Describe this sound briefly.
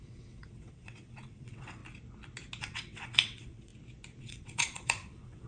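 Steel tweezers picking and prying at the wire retaining clip inside an iPod mini's metal case.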